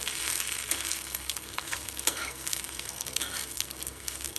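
Ivy gourd pieces and a tempering of peanuts and green chillies sizzling in oil in a kadai while a metal spoon stirs them, scraping and clicking against the pan now and then.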